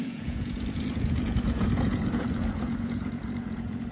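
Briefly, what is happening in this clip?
Moki S180 five-cylinder radial engine of a large RC F4U Corsair model running.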